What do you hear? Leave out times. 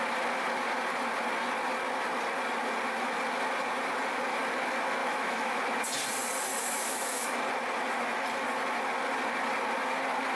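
Large Lehmann engine lathe running steadily under power, its headstock drive giving a steady hum with a whine over it, while a single-point tool cuts a thread on a large steel tube.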